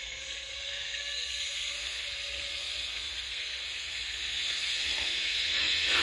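Zip-wire trolley running down the cable: a hiss with a faint steady whine, growing steadily louder as the rider comes closer.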